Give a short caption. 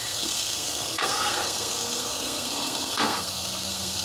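Salsa of strawberries, onions and jalapeños in sauce sizzling on a Blackstone steel flat-top griddle as it is stirred with a metal spatula.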